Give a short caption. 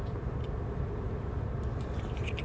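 A pepper-spray keychain and keys jangling and clicking as they are handled, over the steady low hum of a car interior.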